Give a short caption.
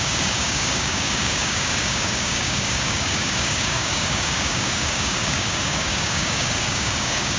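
Rushing white water of a mountain stream pouring over rocky cascades and small waterfalls: a loud, steady rush.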